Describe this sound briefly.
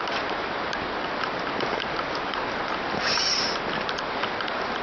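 Shallow river rippling steadily over a gravel bed.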